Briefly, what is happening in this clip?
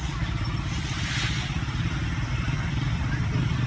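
GEU-40 and ZCU-20 diesel-electric locomotives running in a steady low rumble with a fast even pulse as the train departs.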